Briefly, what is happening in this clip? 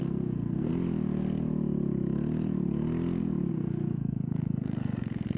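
Snow bike engine running hard throughout, its pitch rising and falling again and again as the throttle opens and closes.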